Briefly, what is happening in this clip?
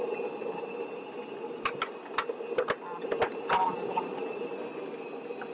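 A hotel shuttle buggy riding along a paved path.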